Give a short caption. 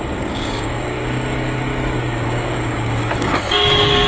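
Car engine and road noise from inside the car, growing louder.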